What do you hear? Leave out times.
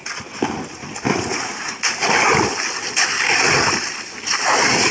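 Paddle strokes through slushy meltwater and broken spring ice.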